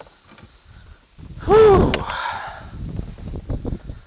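A man lets out one loud, breathy wordless exclamation, an "ohh" whose pitch rises and then falls, about one and a half seconds in. A short sharp click follows just after it, with low rumbling noise through the rest.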